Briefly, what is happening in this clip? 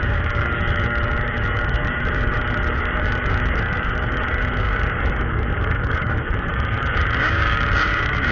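Yamaha RX-King's two-stroke single-cylinder engine running on the move, with heavy wind rumble on the bike-mounted microphone.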